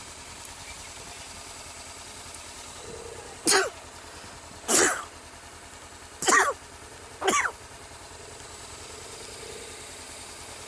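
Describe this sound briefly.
Motorcycle engine idling with a steady low rumble.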